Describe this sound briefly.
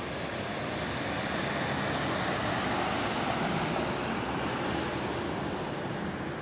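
A motor vehicle drives past.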